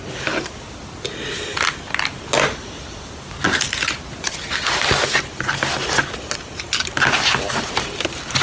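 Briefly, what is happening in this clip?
Light handling sounds of paper-crafting: small craft supplies and an embellishment being picked up and set down with scattered clicks and taps, and journal pages rustling.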